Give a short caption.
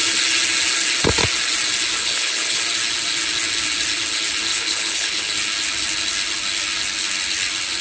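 Alienation Venus planetary-clutch cassette freecoaster BMX rear hub spinning freely, a steady whir with a high hiss that eases off slowly.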